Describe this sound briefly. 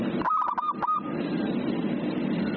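Zebra doves (perkutut) calling: bursts of quick, evenly repeated high coo notes, alternating with lower rolling, wavering coos over a steady noisy background.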